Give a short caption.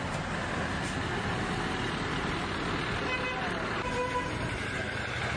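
Busy street traffic: vehicle engines running steadily under a mix of voices.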